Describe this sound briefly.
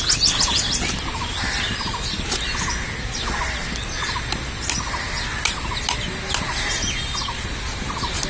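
Birds chirping.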